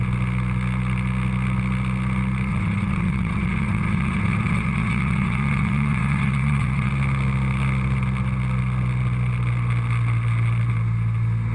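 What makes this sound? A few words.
vehicle engine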